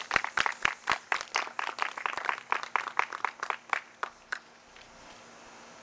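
A small audience clapping, a run of distinct sharp claps that thins out and stops about four and a half seconds in.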